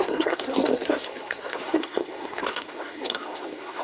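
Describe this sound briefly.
Small knife shaving and scraping a wooden spoon handle: faint, irregular short scrapes and clicks, with a faint steady hum beneath.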